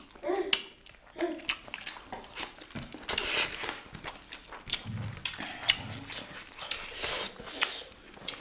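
Close-up eating sounds from two people eating chicken and rice with their hands: chewing, lip-smacking and scattered clicks of biting and handling food, with a couple of short throaty mouth noises about a second in.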